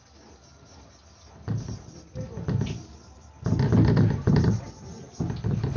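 Marker pen writing a word on a whiteboard: a run of short scraping strokes that starts a little under two seconds in and is loudest around the middle.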